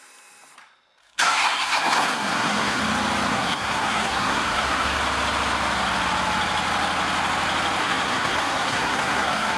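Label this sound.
motorcycle engine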